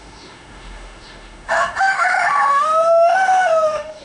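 A rooster crowing once, starting a little before the middle: a short opening note or two, then a long held note that falls away at the end.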